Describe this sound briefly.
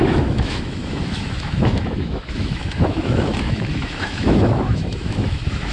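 Wind buffeting a helmet camera's microphone over the rumble of a mountain bike's tyres rolling fast down a trail, with scattered knocks and rattles from the bike over bumps.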